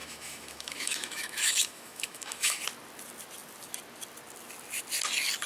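Cleaning rod pushing a cloth patch through the chambers of a Smith & Wesson 360SC five-shot revolver cylinder: several short scraping rubs, with a sharp click near the end.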